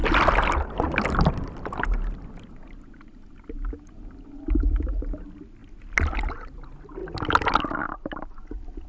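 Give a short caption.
Water heard underwater through a GoPro Hero Silver's waterproof housing: a muffled, steady low rumble of moving water.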